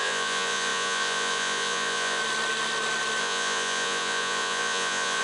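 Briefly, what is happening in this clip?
KitchenAid Classic stand mixer motor running steadily with a high whine as its wire whip beats heavy cream that is just turning to butter, close to separating into butter and buttermilk.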